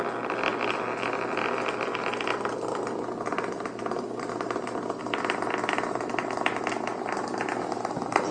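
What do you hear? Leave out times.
Organza drawstring bags rustling and crinkling as kittens paw, pounce and scrabble among them on a hardwood floor, a dense crackle of small clicks and scratches.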